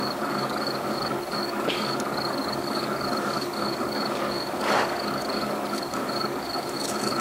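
Crickets chirping in a steady, evenly pulsing high trill, with a brief soft rustle about four and a half seconds in.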